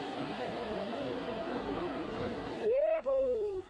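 Mountain bike tyres rushing through shallow running water, a steady splashing spray. Near the end the splashing gives way to a man's loud, high-pitched shout.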